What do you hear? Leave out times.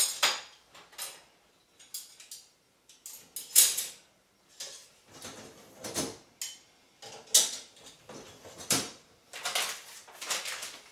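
Kitchen clean-up clatter: dishes and other items knocked together and set down on a counter in a long string of separate knocks.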